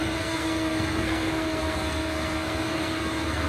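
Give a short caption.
Electric winch motor running with a steady, unchanging whine, lifting the toy hauler's bedroom wall.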